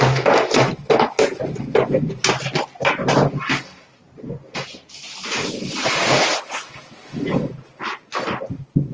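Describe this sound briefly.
Cardboard hobby boxes and foil card packs being handled and opened: a quick run of crackles, scrapes and taps of cardboard and wrappers.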